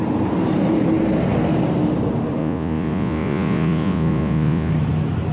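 Steady rumble of passing road traffic, with the engine note of a vehicle swelling briefly around the middle.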